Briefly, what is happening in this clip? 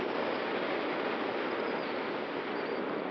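Airflow rushing over an ASW 19 glider's wing and the wing-mounted camera in gliding flight.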